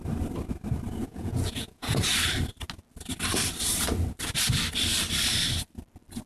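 Sheets of drawing paper being handled: several short rubbing, rustling strokes, each under a second, over a low handling rumble in the first couple of seconds.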